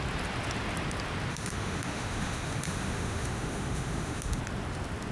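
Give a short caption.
Wood campfire burning: a steady hiss with frequent sharp pops and crackles from the burning logs.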